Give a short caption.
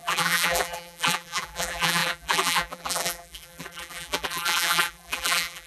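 Paper, cardboard and plastic packaging crinkling and rustling in irregular bursts as a small box and its wrapping are handled and packed.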